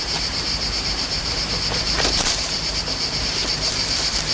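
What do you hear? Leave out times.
Crickets chirring steadily in a fast, even pulse.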